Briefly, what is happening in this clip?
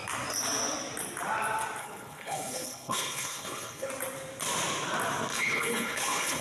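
Badminton rackets hitting a shuttlecock in a doubles rally, sharp hits at irregular intervals, with people talking over them.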